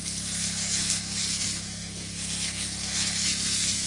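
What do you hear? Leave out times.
Orchard pesticide spraying with a hose-fed spray gun: a steady low mechanical hum with an uneven hiss of spray mist.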